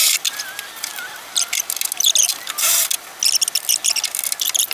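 Light clicking and rustling of small hand tools and parts being handled, a scatter of short irregular clicks.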